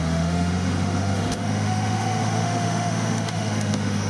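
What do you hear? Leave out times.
Off-road 4x4's engine running steadily while its front winch whines, hauling the vehicle up a steep bank on the cable.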